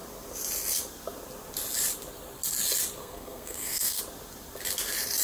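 A wooden colored pencil being twisted in a handheld pencil sharpener, the blade shaving the wood in about five short scraping strokes roughly a second apart.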